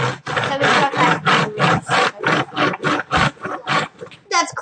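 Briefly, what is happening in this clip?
A child's voice: a quick run of short syllable-like sounds without clear words.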